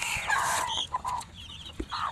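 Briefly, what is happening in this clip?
Native hen and her chicks feeding.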